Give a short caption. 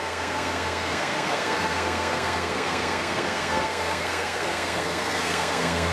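KiHa 47 diesel railcars moving along a station platform: a steady loud diesel engine rumble with running noise.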